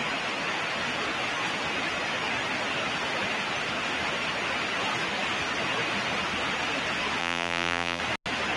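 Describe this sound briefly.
Steady, even hiss of background noise with no speech.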